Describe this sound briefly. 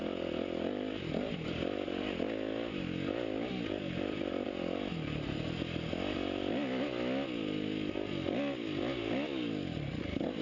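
Dirt bike engine under way, its pitch climbing and falling back again and again as the throttle is opened and closed through the ride.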